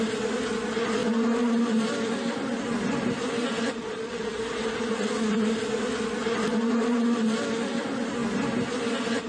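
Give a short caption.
Cluster of honeybees buzzing on their comb.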